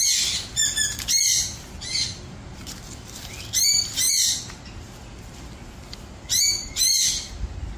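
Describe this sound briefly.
A kitten hissing again and again in short, sharp bursts, often in pairs, as it is prodded under a pile of dry leaves.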